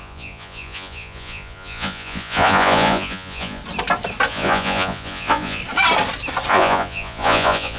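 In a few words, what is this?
wood stacking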